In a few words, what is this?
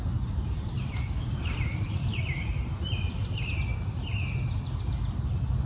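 bird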